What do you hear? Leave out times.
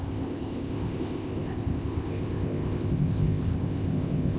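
Berlin U-Bahn train pulling out of an underground station.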